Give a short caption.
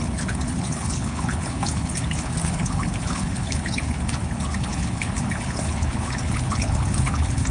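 Clear, shallow stream running over rocks in a small cascade: a steady rush of water with fine splashes.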